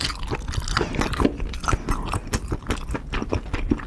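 Close-miked chewing of gelatinous hagfish-skin jelly (kkomjangeo skin jelly): a faint, irregular run of small clicking mouth sounds, several a second.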